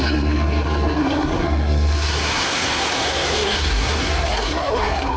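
Fireworks barrage: a continuous low rumble of bursts with a dense crackling hiss over it, thinning out near the end as the shells burn out. Crowd voices are mixed in.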